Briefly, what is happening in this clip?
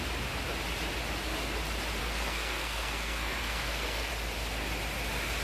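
Belanger car wash tunnel running: spinning wrap brushes scrubbing a vehicle amid water spray, a loud, steady rushing noise over a low machinery hum.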